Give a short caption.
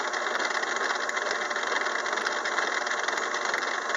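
6-inch Craftsman lathe running a gear cutter through a 24-tooth gear blank under power cross feed: a steady, even machining noise of the spinning spindle and cutter chewing through the metal, with the cutter fully engaged in the blank.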